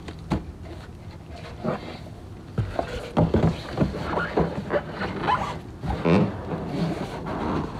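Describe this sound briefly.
Gloved hands handling a board-game box and its packaging: scattered rustles and crinkles of plastic wrap, taps and scrapes on the plastic insert and cardboard.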